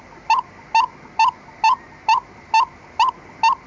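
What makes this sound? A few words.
waterhen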